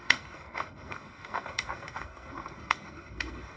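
Plastic Sentro circular knitting machine being cranked by hand: faint, irregular light clicks of the plastic mechanism, roughly two a second.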